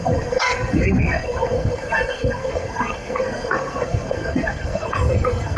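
Scattered clinks of metal tongs against steel trays and bowls as fried chicken is served, with one sharp click about half a second in, over a low rumbling background.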